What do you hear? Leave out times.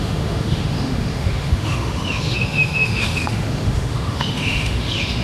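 Outdoor ambience: birds chirping and trilling in quick repeated notes.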